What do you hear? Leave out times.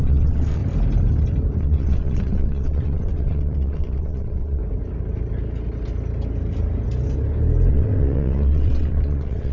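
Engine and road noise inside a moving vehicle's cab.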